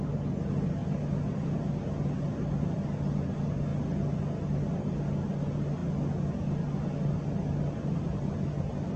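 A steady, unbroken low mechanical hum over a constant wash of noise, with no changes in pitch or level.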